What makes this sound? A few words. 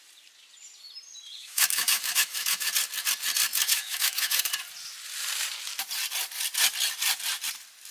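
knocks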